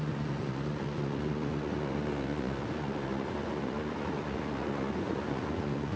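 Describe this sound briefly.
Triumph Speed Twin's parallel-twin engine running at a steady cruise, its note shifting slightly a couple of times, with wind rushing loudly over the helmet microphone on the unfaired bike.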